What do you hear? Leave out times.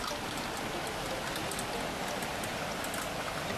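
Steady rush of a fast-flowing river, with a few faint small clicks over it.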